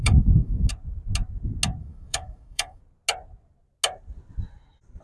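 Farmall Cub's four-cylinder engine being cranked over for an ignition check, with sharp regular snaps about twice a second over a low rumble. The rumble stops about three seconds in, and the snaps slow and die away after it.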